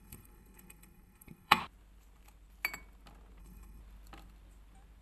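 A plastic honey squeeze bottle clicking and knocking against a drinking glass while honey is squeezed in. There are a few sharp clicks: the loudest about two seconds in, another about a second later, and a faint one past four seconds.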